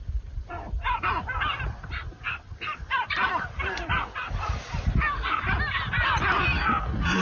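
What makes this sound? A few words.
animal calls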